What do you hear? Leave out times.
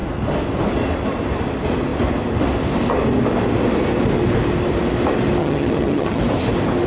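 JR electric commuter train pulling into a station platform, its wheels clacking over rail joints.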